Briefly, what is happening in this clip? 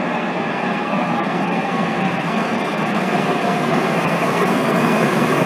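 A Madrid Metro 5000-series train arriving and running past along an underground platform. The wheels and running gear rumble steadily, with a whine that falls slowly in pitch.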